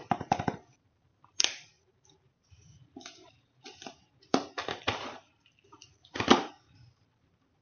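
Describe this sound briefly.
Cardboard shipping box wrapped in packing tape being handled and opened by gloved hands: a series of irregular scrapes and crackles with short pauses between.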